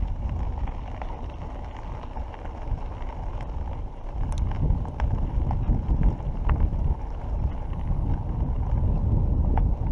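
Wind buffeting a camera microphone on a mountain bike riding a rough dirt road, with a steady low rumble from the tyres. A few sharp clicks and rattles come from the bike jolting over ruts.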